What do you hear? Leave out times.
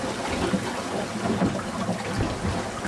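Wind buffeting the microphone in uneven gusts, a rumbling noise, with a faint low steady hum underneath.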